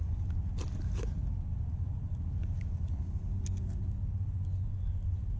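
A steady, loud low rumble, with a couple of sharp clicks about half a second in.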